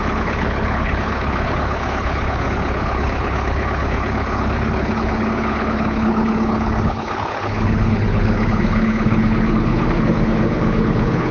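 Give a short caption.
Diesel engine of a Case 1107 vibratory soil compactor idling steadily.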